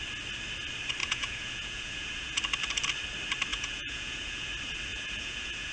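Wallaby chewing crispy fried chicken, heard as short runs of crisp crunching clicks, three bursts over a steady hiss. The sound cuts out for an instant about four seconds in.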